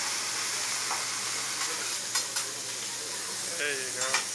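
Shrimp and chicken sizzling steadily on a hot hibachi griddle, with two sharp metal clicks a little past halfway as the chef's spatulas strike the flat-top. A brief voice and another click near the end.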